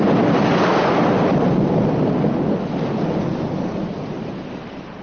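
Sea surf: a wave crashing in a rush of noise that peaks about a second in and then slowly fades away.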